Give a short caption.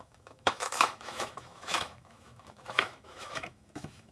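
Cardboard Funko Pop box and its clear plastic insert being handled and opened.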